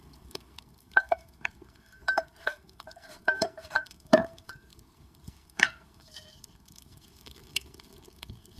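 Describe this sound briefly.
A spoon knocks and clinks against a dish while mixing. The sharp strikes come in irregular clusters, each ringing briefly at the same pitch, with quieter stirring between them.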